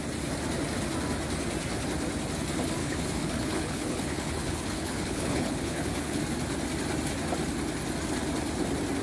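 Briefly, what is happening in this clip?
NSG 930 combine harvester running steadily under load, its engine and corn header working together, with the header's auger turning and feeding in cut dry corn stalks.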